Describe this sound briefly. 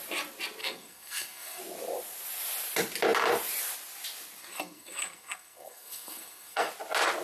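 A Sieg SC3 mini lathe's quick-change tool post is unlocked and lifted off its stud on the compound slide, with metal scraping, clicking and a few knocks.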